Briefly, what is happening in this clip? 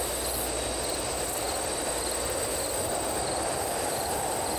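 Sci-fi night ambience.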